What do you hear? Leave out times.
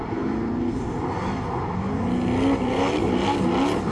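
1100-wheel-horsepower Corvette drift car sliding through a drift: its engine revs rise and fall again and again as the throttle is worked, over the hiss and squeal of the rear tyres spinning.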